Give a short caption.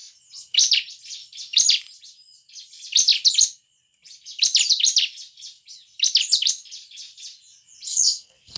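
Bar-winged prinia (ciblek) singing.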